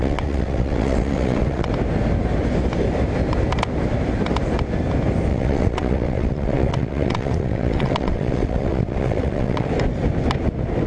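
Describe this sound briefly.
Polaris General XP 1000 side-by-side driving along a dirt trail: its twin-cylinder engine running steadily under way, with frequent short knocks and rattles as the machine goes over bumps.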